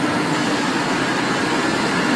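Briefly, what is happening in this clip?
HDTM-M22 three-strand rope making machine running, a steady mechanical whir with a constant hum.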